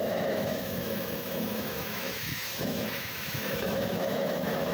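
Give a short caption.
Homemade kerosene blast burner, fed with air from a compressor, running with a steady hiss as it fires a clay-pot melting furnace.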